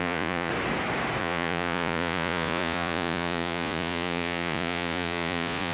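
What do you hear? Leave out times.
Huay Kaew Waterfall: water falling and rushing over rock, a steady dense wash of sound.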